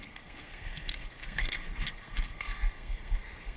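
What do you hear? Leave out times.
Snow crunching in an uneven run of footstep-like crunches.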